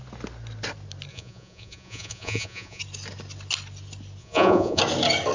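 Metal fittings on a tipper trailer's side wall being handled while a locking bolt is fitted: small clicks and taps, then a louder metallic scraping rattle about three-quarters of the way through, all over a low steady hum.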